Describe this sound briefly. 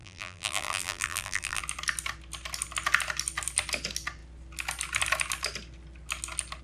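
Fast typing on a backlit mechanical computer keyboard.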